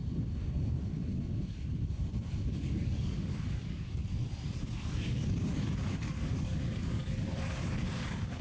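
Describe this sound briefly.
Airbus A321neo's Pratt & Whitney geared turbofan engines running with a low rumble as the jet lines up on the runway.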